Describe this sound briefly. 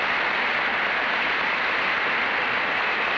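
Audience applauding: dense, steady clapping at an even level.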